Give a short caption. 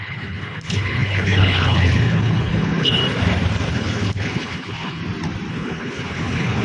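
Road traffic going past close by: vehicle engine noise that swells and fades several times, with a few light clinks of a spoon and knife against a bowl.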